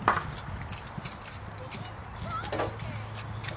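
Hoofbeats of a horse moving over a grass field, a series of irregular short strikes, with one sharper knock a moment after the start.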